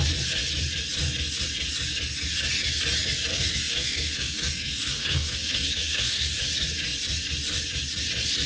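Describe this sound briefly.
A flattening plate being rubbed back and forth over a wet Bester #1000 water stone, a steady rhythmic gritty scraping.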